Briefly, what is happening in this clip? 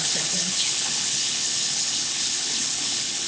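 Shredded cooked chicken sizzling in hot oil in a large pot.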